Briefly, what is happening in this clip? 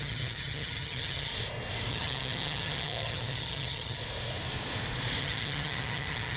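Airflow noise on the microphone during paraglider flight: a steady rush with a low rumble and a hiss that swells and cuts off sharply a few times.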